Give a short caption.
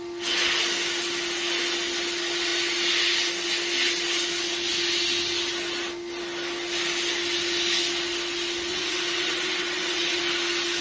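Abrasive media blast cabinet prepping a pistol slide for Cerakote.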